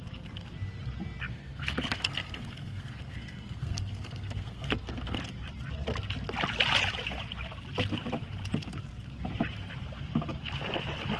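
Lake water lapping and sloshing against a boat's swim platform. Short splashes and light taps come at irregular intervals as mallard ducks paddle close and one climbs onto the platform.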